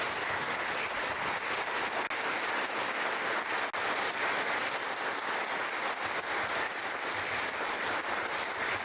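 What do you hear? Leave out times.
Congregation applauding: many hands clapping in a steady, unbroken applause.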